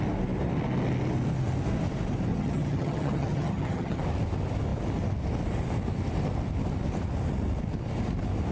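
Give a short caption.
Wind rushing over the microphone at high motorway speed on a Yamaha MT-07, steady throughout, with the bike's parallel-twin engine running evenly in top gear underneath.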